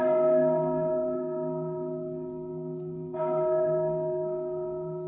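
A large bell struck twice, about three and a half seconds apart. Each stroke rings on with a low hum that throbs slowly and fades gradually.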